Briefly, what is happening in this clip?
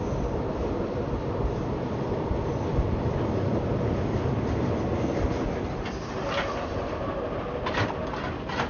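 Steady running and rail noise of steam locomotive 464.202 at speed, heard from its footplate.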